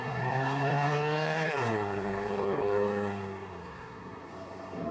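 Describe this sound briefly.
Toyota Corolla with an aftermarket exhaust accelerating hard at wide-open throttle.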